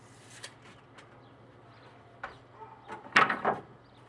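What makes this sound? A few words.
wooden boards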